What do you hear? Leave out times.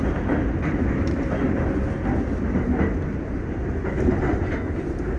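An R188 subway train on the 7 line running along the track, heard from inside the car: a steady rumble of wheels on rail with clicks over the rail joints.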